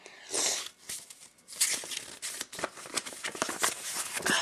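Cardboard shipping box being handled close to the microphone: a rustle about half a second in, then crackling with many small clicks and taps.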